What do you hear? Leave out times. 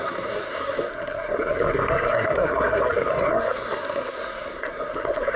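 Scuba diver breathing through a regulator underwater.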